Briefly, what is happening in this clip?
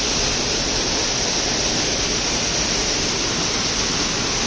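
Small waterfall pouring over rock ledges into a pool, a steady, unbroken rush of falling and splashing water.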